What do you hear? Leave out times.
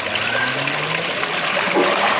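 Steady trickling and running of water.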